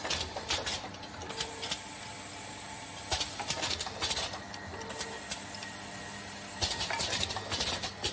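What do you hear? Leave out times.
A lip gloss tube filling, plugging and capping monoblock machine running. Its rotary turntable and air cylinders work in a steady cycle: a hum underneath.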